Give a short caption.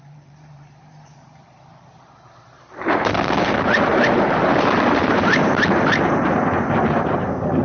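Steady rain.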